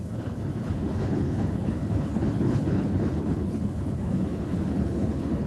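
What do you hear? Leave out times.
Freight train boxcars rolling past: a steady low rumble of steel wheels on the rails.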